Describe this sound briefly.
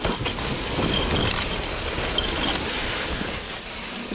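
Mountain bike riding a dirt trail.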